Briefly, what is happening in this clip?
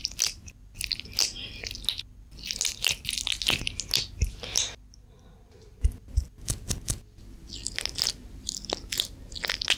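Close-miked ASMR treatment sounds: hands working cotton and medicine right at the microphone, with irregular sharp clicks and short crackly rubbing bursts.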